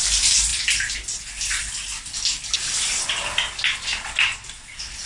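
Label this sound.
shower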